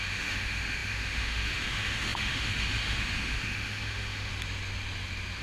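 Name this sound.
motorcycle engine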